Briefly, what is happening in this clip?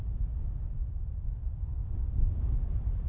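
A steady low rumble.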